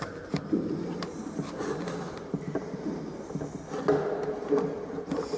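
Scattered faint clicks and knocks echoing in a brick-lined tunnel, the sharpest a single knock about three and a half seconds in, with a brief hiss near the end.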